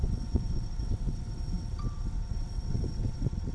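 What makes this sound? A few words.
drone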